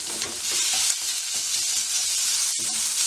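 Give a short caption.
Sliced onions, green chillies and garlic sizzling steadily in a little oil in a non-stick wok. A slotted spatula stirs and scrapes them with several short strokes.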